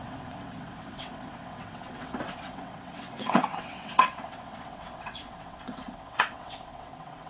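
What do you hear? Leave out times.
Screw lid being twisted off a glass jar: a few sharp clicks and knocks as the lid turns and comes free.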